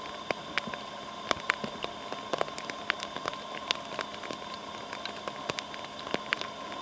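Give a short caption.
Black woodpecker pecking and chipping at wood.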